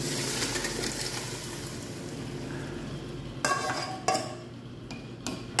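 Boiled mung beans and their broth poured into a hot aluminium pot of sautéed tomato and onion, a steady hissing pour. From about three and a half seconds in, several sharp metal clanks as the emptied pot knocks on the rim and a metal spoon starts stirring.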